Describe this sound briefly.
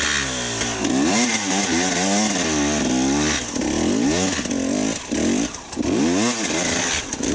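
Enduro dirt bike engine revving up and falling back over and over as the throttle is worked hard on a muddy climb.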